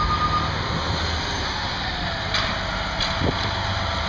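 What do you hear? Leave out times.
Fire apparatus diesel engines running at idle at a fire scene, a steady low rumble.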